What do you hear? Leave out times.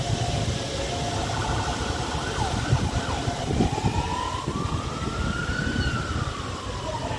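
An emergency-vehicle siren wails in a slow rise and fall over the steady rumble of road traffic.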